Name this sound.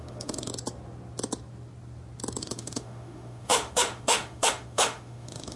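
squirrel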